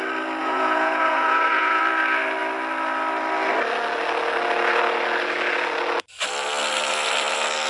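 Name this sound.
steam whistle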